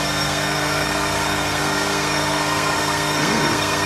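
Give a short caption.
Jeep Liberty engine held at a steady high rev at wide-open throttle during a burnout, its wheels spinning in snow.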